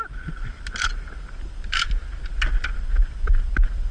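Choppy bay water lapping against a small duck boat, with wind rumbling on the microphone. Several sharp knocks break through, the two loudest about one and two seconds in.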